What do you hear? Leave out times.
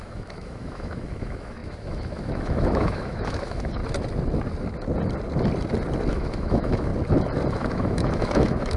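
Mountain bike descending a rough dirt and gravel singletrack: tyres crunching over the loose surface and the bike rattling over bumps with many short knocks.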